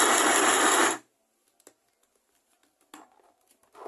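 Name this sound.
sewing machine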